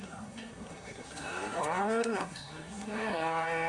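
Cattle mooing: a short moo that rises and falls in pitch, ending with a sharp click, then a longer, steadier moo from about three seconds in.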